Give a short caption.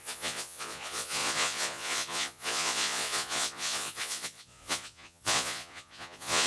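Lumps of charcoal clattering and clinking against the metal charcoal bowl of a small tabletop camping barbecue grill as they are poured in from a bag and arranged by hand. Metal grill parts knock and clink as they are fitted in place. The clatters come one after another in quick, irregular runs.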